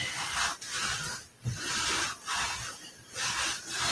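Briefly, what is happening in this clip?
A man breathing hard from the exertion of ab wheel rollouts.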